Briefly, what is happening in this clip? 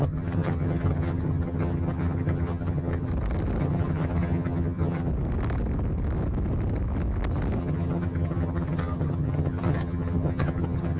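Steady, loud, low rumble of wind and road noise inside a car travelling at highway speed.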